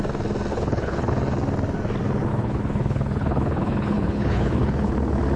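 Helicopter running steadily: a fast, even rotor beat over a constant low engine hum.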